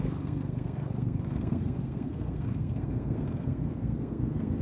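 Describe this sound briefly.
Motor scooter traffic: small motorbike engines running steadily at low speed, with road and wind noise.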